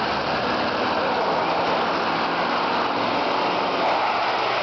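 Car engines running during a demolition race on a speedway, a loud, steady engine din with no single crash standing out.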